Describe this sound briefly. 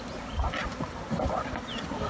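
Spotted hyenas and white-backed vultures feeding on a giraffe carcass: scattered crunching and tearing.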